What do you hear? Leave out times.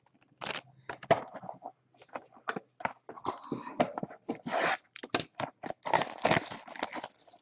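Plastic wrapping and foil trading-card packs crinkling and rustling as they are handled.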